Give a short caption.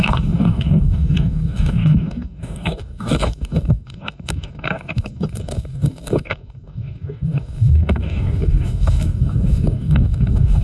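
Muffled underwater sound picked up by a submerged camera while snorkeling: a low, rumbling wash of water moving around the camera, with scattered clicks and crackles from bubbles and splashing.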